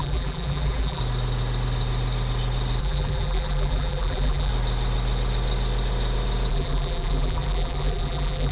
Sound effects > Vehicles
just a train sound on station
train, localtrain, station